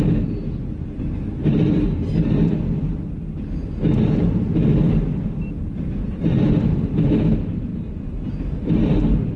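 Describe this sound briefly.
Freight train of autorack cars rolling past: a steady rumble.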